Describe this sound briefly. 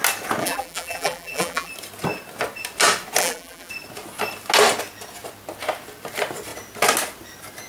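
Irregular clicks, taps and knocks of small hard parts and tools being handled while a blender is taken apart for repair.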